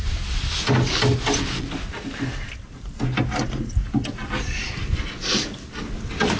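Scattered knocks and low thumps on an aluminum canoe's hull as gear and bodies shift aboard, several separate strikes a second or more apart.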